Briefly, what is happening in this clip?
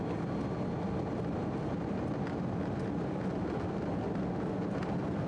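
Airbus A330-300's Rolls-Royce Trent 700 turbofan engines at high power, heard from inside the cabin as a steady, dense rumble, with the wheels rolling down the runway during the take-off run.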